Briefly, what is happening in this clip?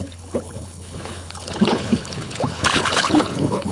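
Water splashing and sloshing around a kayak as a person climbs out into shallow river water and moves beside the boat.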